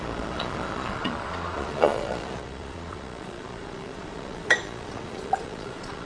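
Vodka poured from a bottle into a shot glass, filling it for about three seconds, then sharp glass clinks twice as the shot is tipped over ice into a tall glass.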